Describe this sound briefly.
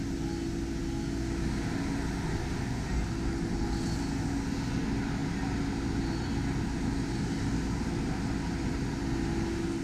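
CNC milling machine cutting a wheel-shaped part under flood coolant, heard through its enclosure.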